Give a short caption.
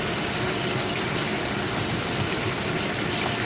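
Green bell pepper pieces frying in butter in a pan: a steady, even sizzle and bubbling.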